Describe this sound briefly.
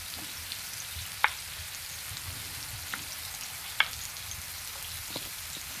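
Food frying and sizzling in a pan while being stirred.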